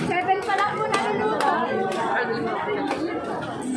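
Chatter of many overlapping voices in a street crowd, with no other sound standing out.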